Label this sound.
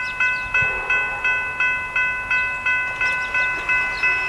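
crossing bell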